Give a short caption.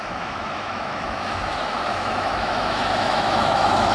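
A car driving past on a wet road, its tyres hissing on the wet tarmac.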